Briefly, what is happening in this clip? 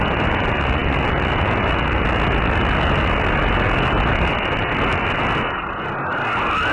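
Traxxas Rustler RC truck with a 4000kv brushless motor on a 3S LiPo, heard from a camera mounted on the truck as it drives on asphalt: loud, rough noise from the motor, gears and tyres.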